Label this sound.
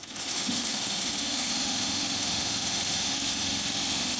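sewing machine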